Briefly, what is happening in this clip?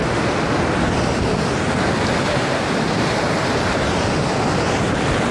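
Steady rushing outdoor noise, even throughout.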